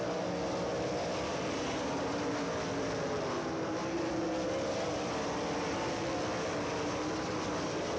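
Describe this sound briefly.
A field of USAC Silver Crown race cars running laps, several engines at once, loud and continuous, their pitch wavering up and down as cars pass.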